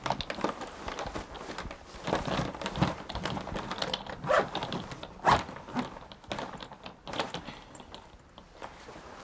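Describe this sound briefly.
Rustling and irregular light clicks and taps of a person moving and handling small things while sitting on the floor.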